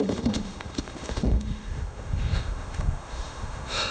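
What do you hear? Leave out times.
Handling noise of a quadcopter's onboard camera carried by hand down a ladder.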